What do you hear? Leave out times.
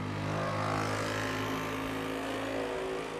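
A motor vehicle passes by.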